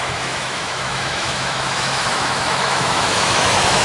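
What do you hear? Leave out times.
Wind buffeting the microphone with a steady low rumble.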